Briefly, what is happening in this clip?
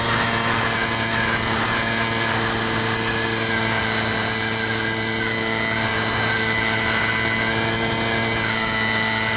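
Model airplane's motor and propeller running steadily, heard through the plane's own onboard camera. It is a constant buzzing whine with a slight wavering in its upper pitch.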